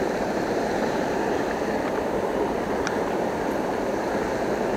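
Steady rushing outdoor background noise at an even level, with a faint click about three seconds in.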